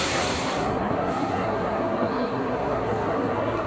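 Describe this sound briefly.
Steady outdoor background noise of passing vehicles.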